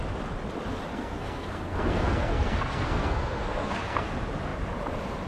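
Wind buffeting the microphone over the steady wash of surf against the rocks of a jetty, growing a little louder about one and a half seconds in.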